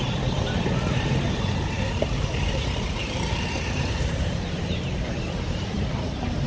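Town street ambience: a steady low rumble of road traffic, with faint voices of people nearby.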